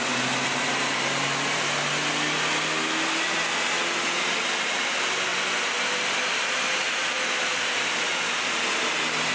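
Car engine running under load on a chassis dynamometer, its pitch climbing slowly through the first half, beneath a loud, steady rush of air from a large cooling fan.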